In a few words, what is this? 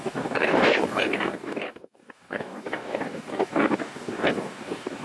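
wind noise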